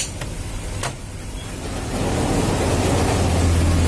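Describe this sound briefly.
Steady low hum with a few short clicks as cable connectors and wiring are handled at a photocopier's DC controller board.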